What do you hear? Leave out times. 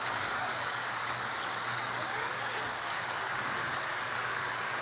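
Lionel O-gauge 4-4-0 General-type model steam locomotive and its freight cars running on three-rail track: a steady rolling rattle of metal wheels on the rails over a low, even motor hum.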